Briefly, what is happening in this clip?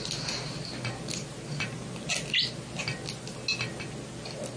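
Small parrots pecking seeds off a hard tabletop: faint, irregular clicks and taps, with a few short, high chirps.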